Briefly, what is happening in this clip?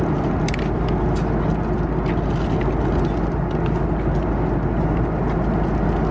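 Steady cabin noise of an Airbus A330-300 in flight: a constant low roar of engines and airflow inside the passenger cabin, with a few light rustles of magazine pages being turned.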